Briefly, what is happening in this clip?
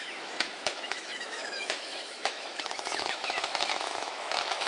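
Aerial fireworks shells bursting: a series of sharp, separate bangs.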